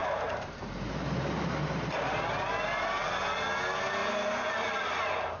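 Electric winch on a UAZ Patriot whining under load as it drags the vehicle over a boulder. The whine stops briefly about half a second in, then starts again with a sharp click about two seconds in, its pitch sliding slowly, and cuts off near the end.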